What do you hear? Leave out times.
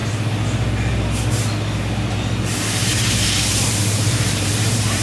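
Spray hissing onto the gear end of a roots-type Top Fuel supercharger.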